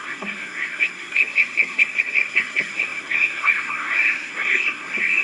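Ospreys calling: a rapid run of short, sharp whistled chirps, about six a second, then overlapping arched calls at several pitches from more than one bird about halfway through.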